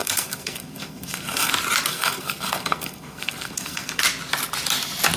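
Clear plastic vacuum-sealed pouch crinkling as it is handled and pulled open by hand, with irregular sharp crackles.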